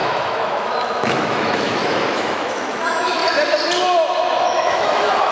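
Indoor futsal play: the ball being kicked and bouncing on the court, with players calling out, all echoing in a large sports hall.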